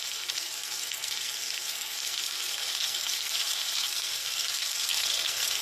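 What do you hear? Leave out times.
Fresh Atlantic sea scallops searing in foaming fat in a stainless steel skillet.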